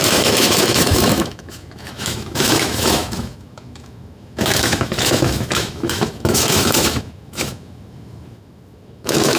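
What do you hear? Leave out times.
Paper takeaway bags rustling and crinkling as they are opened and fried chicken pieces are tipped out onto a plate.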